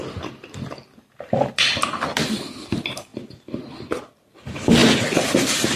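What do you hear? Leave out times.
A man eating pincho moruno and bread close to the microphone: irregular chewing with small mouth clicks and rustles.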